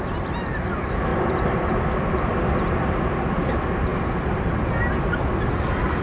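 Distant, steady rumble of a De Havilland Canada Dash 8-400's turboprop engines at takeoff power as it rolls down the runway, growing a little louder about a second in. Birds call briefly over it.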